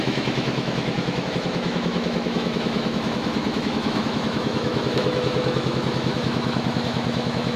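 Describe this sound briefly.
A belt-driven meatball grinder runs steadily, powered by a small engine with a rapid, even pulsing beat.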